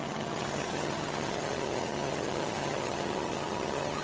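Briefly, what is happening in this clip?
Cessna 172's four-cylinder Lycoming engine and propeller, heard from inside the cabin, running at low power.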